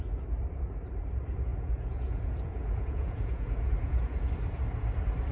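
Low rumble of an approaching freight train's ALCO-design diesel locomotives (an M630, C636 and C425), still far off and slowly growing louder, with scattered bird chirps over it.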